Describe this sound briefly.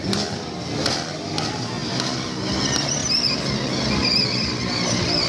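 Motorcycle engine revving during stunt riding, rising and falling in pitch and loudness as the rider works the throttle.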